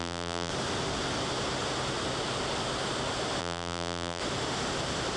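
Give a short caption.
Steady rush of wind buffeting an externally mounted camera on a small aerobatic airplane in flight, with the aircraft's engine and propeller droning steadily underneath.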